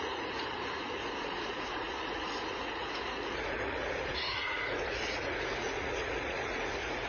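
Steady rushing of a shallow river flowing over rocks, with one brief higher sound about halfway through.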